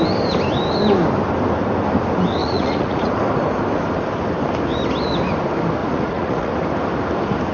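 A bird calling outdoors: short, high, arched notes, mostly in pairs, repeated about five times over a steady background hiss.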